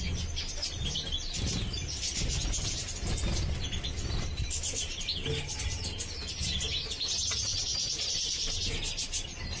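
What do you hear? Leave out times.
European goldfinches twittering and chirping in bursts of high, rapid notes.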